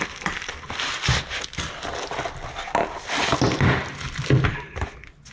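Plastic bag crinkling and cardboard box rustling as a power strip in its bag is pulled out of the box and set down, with a few soft knocks along the way.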